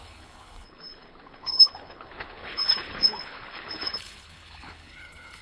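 Mountain bike rolling slowly down a steep rock slab: tyres crunching and rustling over grit and dry leaves, with sharper knocks from the bike about one and a half and two and a half seconds in. A thin falling squeal comes near the end.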